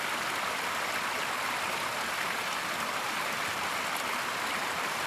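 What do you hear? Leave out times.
Clear stream water spilling in a small fall over a log weir into a shallow pool: a steady rushing splash.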